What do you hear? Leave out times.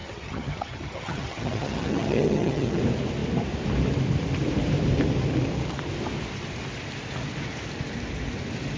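Heavy rain falling steadily.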